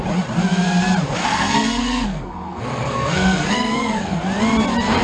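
A motor revving up and down over and over, its pitch rising and falling about once a second, with a brief dip about halfway through.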